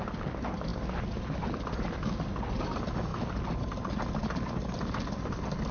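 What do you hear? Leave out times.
Footsteps on thin snow over paving, a continuous run of crunching steps, with a low wind rumble on the microphone.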